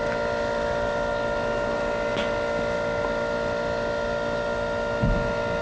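Stepper motors of a Zen Toolworks 7x12 CNC machine under a TinyG controller, driving an axis slowly at 22 mm per minute, give a steady hum of several tones. A faint click comes about two seconds in, and a soft low thump near the end.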